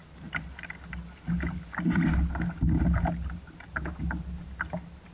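Water sloshing and splashing against a plastic kayak hull as a hooked striped bass is landed by hand alongside, with a louder splash about one and a half seconds in and a dull thump just after.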